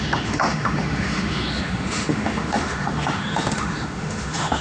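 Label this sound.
dough handling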